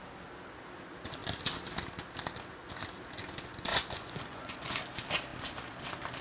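Foil trading-card pack being torn open and crinkled by hand: an irregular run of crackles and rustles starting about a second in, loudest around the middle.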